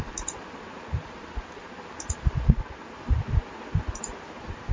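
Computer mouse clicking three times, about two seconds apart, over irregular low thumps.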